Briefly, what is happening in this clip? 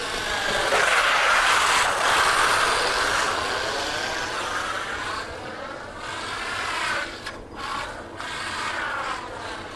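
WLToys 124019 RC buggy's brushed electric motor and gearbox whining as the car speeds past on tarmac several times, the whine rising and falling in pitch as it comes toward the camera and goes away.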